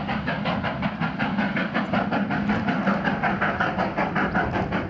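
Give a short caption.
GWR Castle class 4-6-0 steam locomotive Nunney Castle slogging up a steep gradient. Its exhaust beats come in a rapid, steady rhythm.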